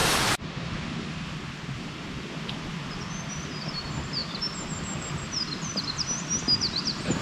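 Small birds chirping in a forest: short, high, quickly rising and falling calls that come more often in the second half. Before the birds, a steady hiss cuts off abruptly about half a second in.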